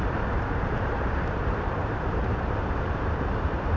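Steady rush of a stream's current flowing past a rocky bank, an even, unbroken water noise.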